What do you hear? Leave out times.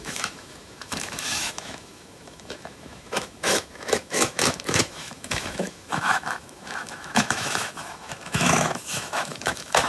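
Packing tape on a cardboard box being slit with a pointed metal tool and torn away: irregular scrapes, clicks and tearing on the cardboard.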